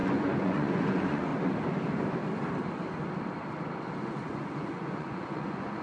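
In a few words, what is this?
tugboat engine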